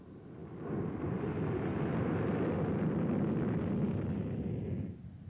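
Messerschmitt Me 163 Komet's liquid-fuel rocket motor firing as the plane starts its takeoff run: a loud, steady rushing noise that builds over about a second, holds, then drops away a little past four and a half seconds in.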